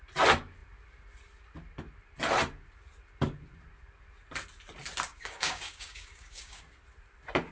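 Gloved hands handling and turning over a sealed cardboard trading-card box on a table: a few short scrapes and taps of cardboard against the tabletop, with a run of rustling handling sounds in the middle.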